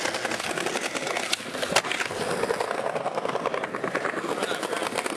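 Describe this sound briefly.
Skateboard wheels rolling over smooth pavement, a steady rolling rumble, with a few sharp clacks of the board striking the ground during flatland tricks.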